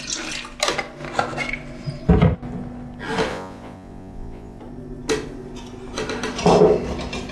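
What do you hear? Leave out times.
Kitchen handling sounds.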